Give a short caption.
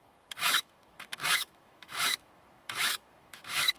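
Flat hand file rasping across the steel teeth of an old rusty crosscut saw, sharpening it tooth by tooth.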